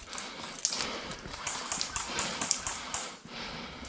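Footsteps with rustling and brushing of leafy undergrowth and clothing as a person walks through dense vegetation: a run of irregular taps and crackly swishes, busiest in the middle.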